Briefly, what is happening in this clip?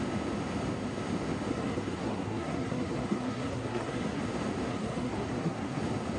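Budd R32 subway train running on elevated track, heard from inside the front car.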